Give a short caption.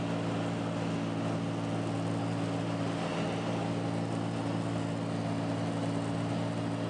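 Steady drone of a light aircraft's engine and propeller heard from inside the cabin in flight: a loud, even low hum with a higher rushing noise above it, unchanging throughout.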